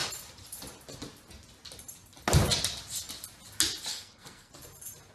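Dog with its head stuck in a package blundering around on a laminate floor: irregular knocks, scrapes and rustles from the package and its paws, the loudest a thump about two and a half seconds in.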